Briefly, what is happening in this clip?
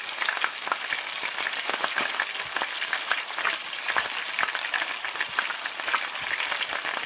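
Food frying in hot oil in a wok, a dense crackle with many sharp pops.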